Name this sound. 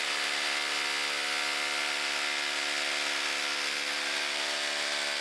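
hammer drill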